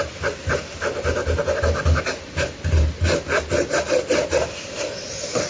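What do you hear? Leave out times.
Paintbrush dabbing short pull-away strokes of acrylic paint onto a stretched canvas.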